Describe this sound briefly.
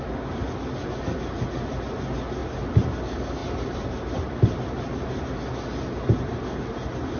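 Wooden rolling pin rolling out chapati dough on a round wooden board.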